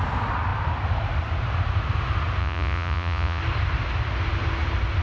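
Jet engine noise from an Aer Lingus Airbus A330 airliner: a loud, steady rumble.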